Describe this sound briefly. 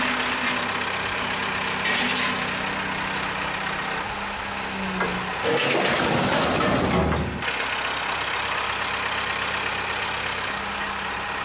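Engine of a hydraulic clamshell grab crane running steadily.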